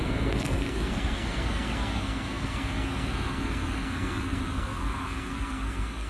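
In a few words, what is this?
background noise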